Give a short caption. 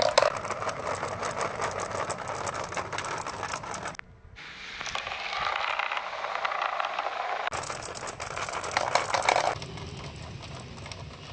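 Many glass marbles rolling in a line through wavy clear plastic tubing, a dense rattle of small clicks as they knock against each other and the tube walls.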